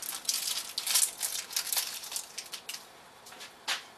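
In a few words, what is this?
socket set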